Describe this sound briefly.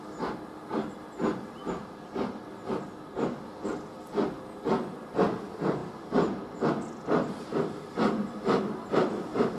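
LMS Black 5 4-6-0 steam locomotive 45212 working hard under load.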